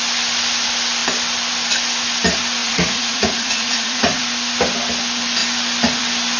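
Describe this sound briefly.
Chicken sizzling on a very hot grill in a steady hiss, with about a dozen short, irregular clicks of a utensil against the grill or food.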